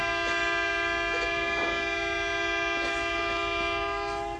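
Riverboat's horn sounding one long, steady blast of two close tones that cuts off near the end, signalling arrival in port.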